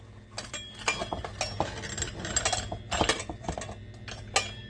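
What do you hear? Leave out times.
Hand-cranked stainless steel food mill grinding tomatoes: metal scraping and clinking in irregular strokes as the blade is pressed round over the perforated disc.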